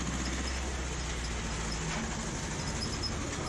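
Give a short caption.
Ursus C-330M tractor's two-cylinder diesel engine running steadily.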